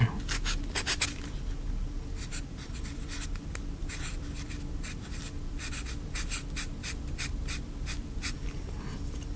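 Handwriting on paper close to the microphone: short scratchy strokes in quick, irregular runs.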